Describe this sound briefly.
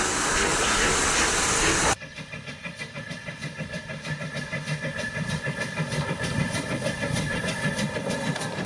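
Steam locomotives at work, in several cut-together clips: loud hiss of steam as Bulleid locomotive 34053 starts its train away.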